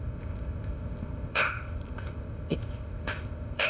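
A spoon scrapes wet diced ceviche out of a mixing bowl into a glass bowl, with a few sharp clicks as the spoon knocks against the bowls. The loudest click comes about one and a half seconds in, and two more come near the end.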